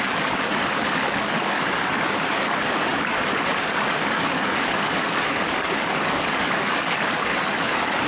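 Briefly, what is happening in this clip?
Shallow rocky stream running steadily, with part of its flow channelled down a small sluice box and spilling into a plastic bucket. An even, unbroken rush of water.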